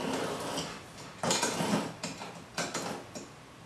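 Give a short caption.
Steel guide rods being slid through linear bearing blocks on an aluminium extrusion bed: about four short bouts of metal scraping with light clicks.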